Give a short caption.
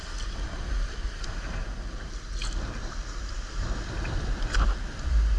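Wind buffeting the microphone over sea water splashing along a kayak's hull.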